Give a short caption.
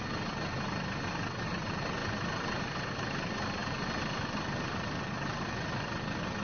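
Agusta A109 Nexus twin-turbine helicopter starting up, heard from inside the cabin.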